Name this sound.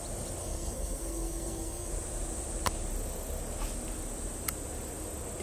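swallow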